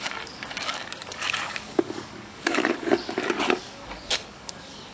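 Cats eating from a plastic food container on pavement: irregular soft chewing, scraping and rustling, with a denser patch of noise about two and a half seconds in.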